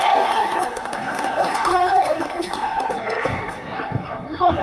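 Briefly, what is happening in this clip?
A basketball bouncing on the hard court floor during play, with players and coaches shouting, the sound echoing in a large sports hall.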